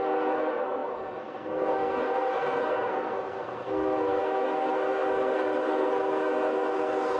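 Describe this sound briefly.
CSX diesel freight locomotive's multi-chime air horn blowing the grade-crossing signal: long, long, short, long, a steady chord of several notes.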